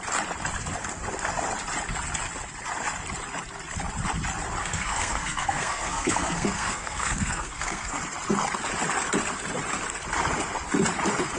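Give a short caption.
Many fish thrashing and splashing at the surface of a crowded seine net in shallow water, a continuous crackling slosh of water, with hands reaching in among them.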